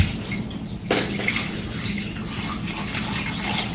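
Water poured from a glass pitcher into a glass bowl, a steady splashing trickle that starts afresh about a second in.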